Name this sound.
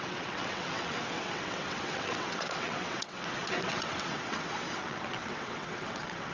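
wire terminals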